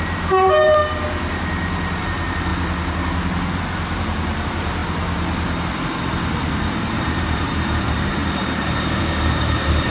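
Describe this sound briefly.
Class 158 and Class 153 diesel multiple units pulling away under power, their engines running steadily.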